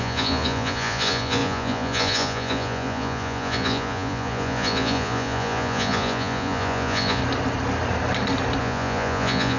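Atlas metal lathe running under power, its cutting tool turning down the outer diameter of a backplate blank that the machinist takes for cast iron. The machine's drive gives a steady hum, broken by irregular sharp ticks and clicks from the cut.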